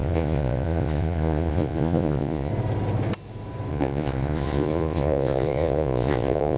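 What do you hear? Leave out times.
Bombardier B 82500 (AGC) railcar under way in diesel mode, heard from inside the driver's cab: a steady engine drone over rumbling wheel and track noise.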